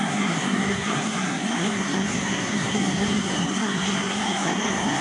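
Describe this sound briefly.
Pressurized blow lamp burning with a loud, steady rush of flame as it singes the hair off a goat carcass.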